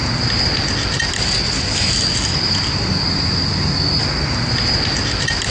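Insects trilling on one steady, unbroken high note, over a low rumble. Two sharp clicks stand out, about a second in and near the end.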